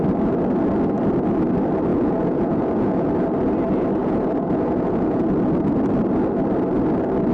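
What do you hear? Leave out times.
Steady rush of tyre and wind noise from a bicycle riding along asphalt.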